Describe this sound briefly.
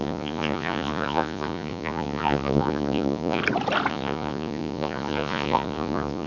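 A kayak paddle dipping and pulling through lake water stroke after stroke, giving a steady patter of small splashes and drips.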